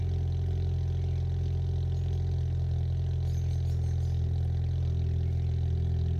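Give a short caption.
Honda City's four-cylinder engine running at a steady speed through an aftermarket muffler and quad exhaust tips, a deep, even exhaust drone with no revving.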